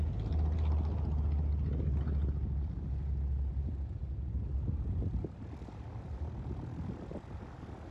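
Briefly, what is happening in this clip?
Propeller aircraft engine running steadily, with a low rumble and two brief dips in level.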